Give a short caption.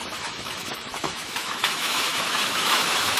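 Outdoor ambience among banana plants.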